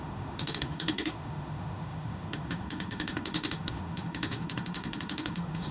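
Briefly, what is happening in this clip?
Metal palette knife pressing, spreading and folding thick wet acrylic paint on a smooth surface.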